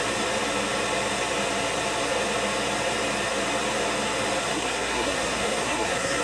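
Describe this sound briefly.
York gas furnace firing: the inducer draft blower motor running steadily together with the lit gas burners, a constant whooshing hum with steady tones through it.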